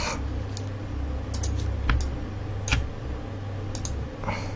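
A few scattered, sharp clicks of a computer mouse and keyboard, over a low steady hum.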